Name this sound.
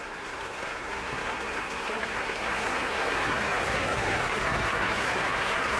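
applause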